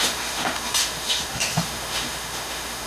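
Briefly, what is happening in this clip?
Puppies play-fighting on a hardwood floor: their claws click and scrabble on the boards.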